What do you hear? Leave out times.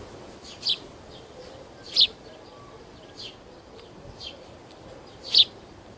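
House sparrows chirping.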